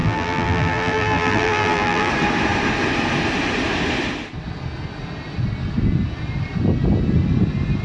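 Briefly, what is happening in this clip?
Siemens Vectron MS electric locomotive pulling away and passing close by, its traction equipment giving a whine of several tones that climbs steadily as it gathers speed over the rumble of the train.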